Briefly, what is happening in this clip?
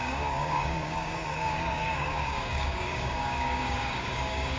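Jet ski engine running at speed, its pitch wavering up and down as the craft rides across boat wake, over rushing water and spray.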